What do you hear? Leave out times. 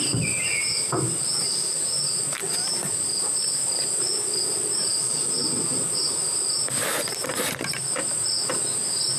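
Steady chorus of forest insects: a continuous high shrill with a fast-pulsing trill just below it. Several sharp knocks cut through it.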